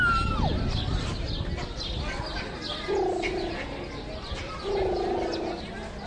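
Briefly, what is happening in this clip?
Birds calling.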